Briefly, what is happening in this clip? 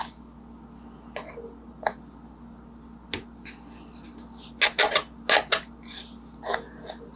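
Pliers clicking and scraping against the original iPhone's thin aluminium back plate as it is bent back into shape: scattered, irregular sharp clicks.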